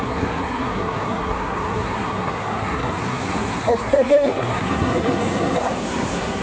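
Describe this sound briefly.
Highway traffic: intercity coaches and cars passing at speed on a toll road, a steady rush of engines and tyres.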